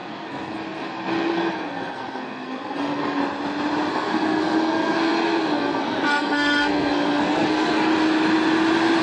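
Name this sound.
air horn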